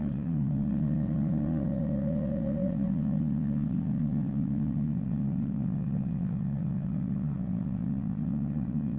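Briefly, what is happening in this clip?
Yamaha XSR155's single-cylinder engine running on the move, heard from the rider's helmet.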